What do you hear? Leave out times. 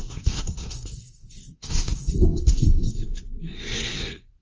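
Cardboard box and a foam packing sheet being handled: scraping and rustling in several stretches, with a few knocks, as the foam is lifted out of the box.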